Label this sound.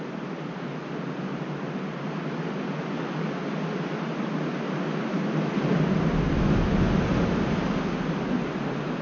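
surf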